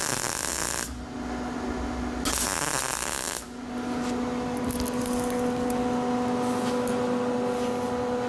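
MIG welder arc crackling in two bursts of about a second each as a bead is pushed on thin steel plate, then a steady hum with a few faint ticks once the arc is off.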